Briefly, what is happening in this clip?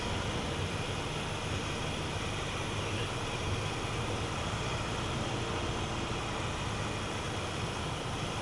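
Cabin noise of a Piper PA-28 Archer III on final approach to landing: the four-cylinder Lycoming O-360 engine and propeller drone steadily under a wash of airflow noise, with no distinct bumps.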